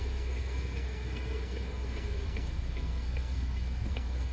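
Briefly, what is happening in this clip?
Articulated lorry's diesel engine running low and steady while reversing slowly.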